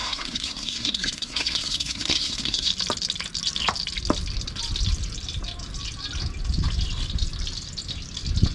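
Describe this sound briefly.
Steady sizzling hiss from hot oil in cast-iron pots over a wood fire, with scattered crackles.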